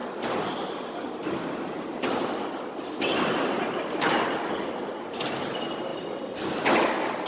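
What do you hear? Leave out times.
Squash ball being struck by rackets and hitting the court walls: a run of sharp thuds that ring on in the hall.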